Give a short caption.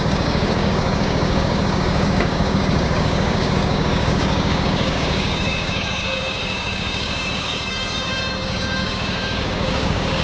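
Engine-driven circular sawmill running steadily with a constant hum, its blade ripping sengon (albasia) planks into beams and rafters, with the noise of the cut rising and falling as the planks are fed through.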